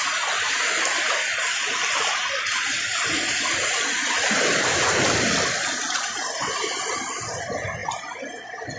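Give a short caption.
Shallow seawater sloshing and splashing steadily as a person wades and reaches into it by hand.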